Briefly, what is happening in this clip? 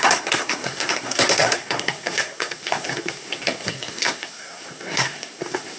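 Hands rummaging through makeup, with many irregular small clicks and knocks of cases and tubes being picked up and set down.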